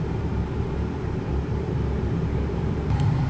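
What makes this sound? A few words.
camera microphone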